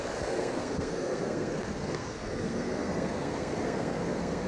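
Sea surf breaking and washing over rocks, a steady rushing noise, with a single short knock about a second in.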